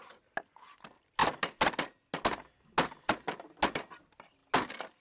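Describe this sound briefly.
Meat cleaver chopping raw whole chickens into pieces on a thick round wooden chopping block.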